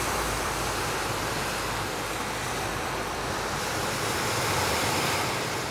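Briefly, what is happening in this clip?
Sea waves washing onto a beach.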